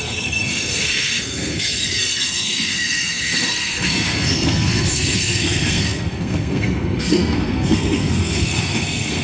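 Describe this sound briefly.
CSX freight train passing close by.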